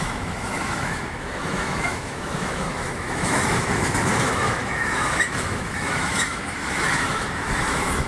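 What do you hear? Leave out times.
Freight train of container and tank-container flat wagons rolling past at close range: a steady rumble with repeated clacking of the wheels over the rail joints.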